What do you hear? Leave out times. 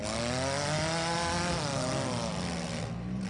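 Several gutted compact demolition-derby cars running at once, their engines revving up and down over and over, with occasional crashes as the cars ram each other.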